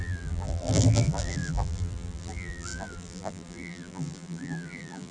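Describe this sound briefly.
Nightjar calling.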